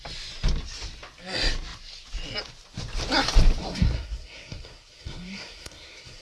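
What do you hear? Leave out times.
Scuffling and irregular thumps of people wrestling on a mattress, with grunting.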